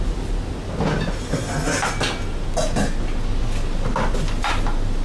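Metal utensils clinking against a wok and dishes: a handful of separate clinks a second or so apart, with no stirring.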